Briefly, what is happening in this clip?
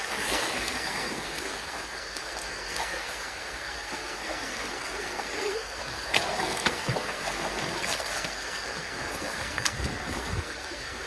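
River water splashing and sloshing as two Asian elephants wrestle and play in it: a steady wash of moving water with irregular louder splashes.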